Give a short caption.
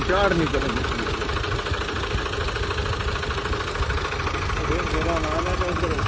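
Farm tractor's diesel engine running steadily under load as it pulls a bund-making plough through loose, freshly ploughed soil.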